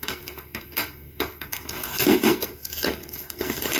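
Plastic cassette and CD cases being handled and set down: a run of light clicks and rattles, the loudest a quick double clack about two and a quarter seconds in and another just before the end.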